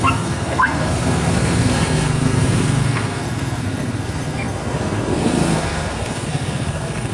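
A motorcycle engine running steadily, wavering a little in pitch, with two short, high yelps about half a second in.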